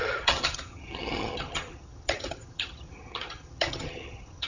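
Typing on a computer keyboard: irregular key clicks as a terminal command is entered and edited.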